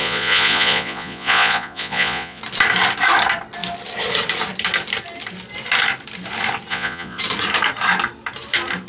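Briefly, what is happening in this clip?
Metal spoon stirring frozen cut okra in a pot, scraping and clinking against the pot in repeated strokes with short pauses.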